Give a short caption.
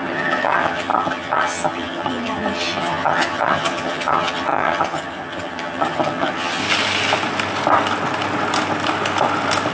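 A utensil stirring thick cake-donut batter in a glass bowl: a steady wet swishing.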